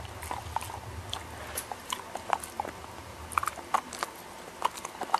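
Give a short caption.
Siberian Husky chewing a Milk-Bone Brushing Chews dental treat, with faint, irregular crunches and clicks of its teeth on the hard chew.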